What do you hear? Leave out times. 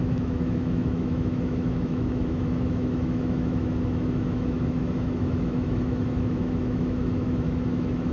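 Airbus A320 cabin noise during climb-out.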